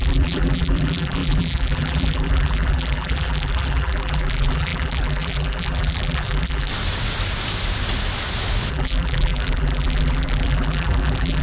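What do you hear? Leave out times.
Heavy summer thunderstorm rain falling steadily, with sharp ticks of drops striking nearby surfaces.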